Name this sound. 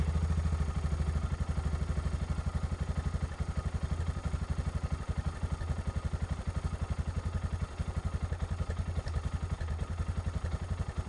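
motorcycle engine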